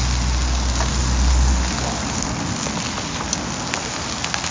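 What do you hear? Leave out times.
Barbecue grill fire crackling with a steady sizzle, sharp pops now and then.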